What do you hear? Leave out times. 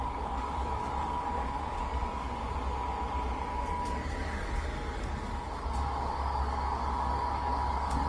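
Small electric bubble machine's fan motor whirring steadily with a high whine.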